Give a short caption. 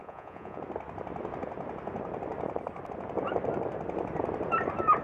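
Outdoor ambience fading in steadily.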